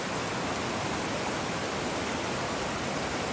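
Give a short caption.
Fast, shallow river rushing over boulders and rapids.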